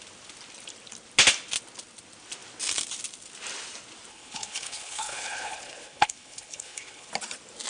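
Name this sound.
boiling pot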